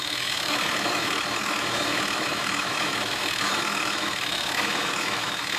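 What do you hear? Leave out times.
Comacchio MC 12 drill rig drilling a self-drilling hollow bar anchor, a steady mechanical drilling noise.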